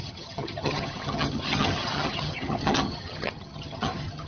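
Water sloshing against the side of a small fishing boat, with wind on the microphone and a few light knocks.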